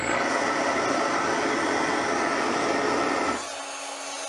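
Small homemade jet engine running with a steady loud rushing roar, the combustion flame blasting from the exhaust. About three and a half seconds in the burning cuts off abruptly, leaving the engine's electrically driven compressor whining steadily on its own.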